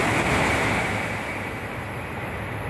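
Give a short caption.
A Shinkansen passes through the station at high speed.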